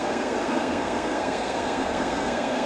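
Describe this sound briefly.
Steady whooshing background noise, with a few faint clicks.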